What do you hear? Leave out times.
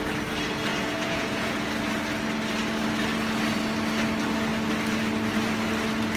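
Fully automatic horizontal hydraulic baler running: a steady mechanical noise with a hum from its electric motor and hydraulic pump.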